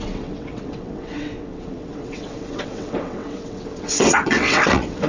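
Steady electrical hum in a tram driver's cab while the tram stands still. Near the end comes a brief loud metallic clatter, two sharp knocks about half a second apart.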